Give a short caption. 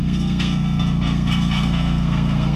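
Polaris Sportsman 850 ATV's twin-cylinder engine running steadily as it is driven. The engine note jumps abruptly several times where the footage cuts from one short clip to the next.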